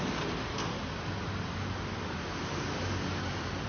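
A car door shuts with one solid thump right at the start, followed by two lighter clicks within the next second. A steady low hum continues underneath.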